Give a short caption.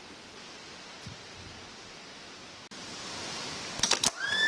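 Steady hiss.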